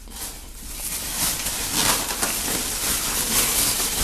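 Rustling, scraping handling noise as the recording phone is carried and jostled, with a couple of soft low thumps near the end.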